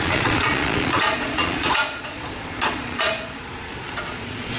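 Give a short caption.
Irregular metal clicks and knocks, about ten, from a hand tool against the metal parts and governor linkage of a John Deere 212's engine.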